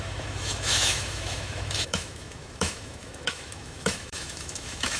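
A machete chopping into a sapling's stem: four sharp blows about two-thirds of a second apart.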